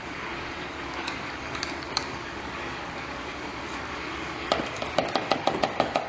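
A metal measuring spoon scrapes minced garlic out of a small glass jar with a few faint clicks. It is then tapped quickly against the mixing bowl about ten times in a little over a second, each tap a short ringing click, to knock the garlic off.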